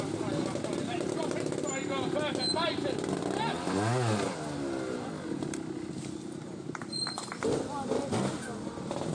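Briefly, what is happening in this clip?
Trials motorcycle engine working in bursts of throttle as the bike is ridden up and over boulders.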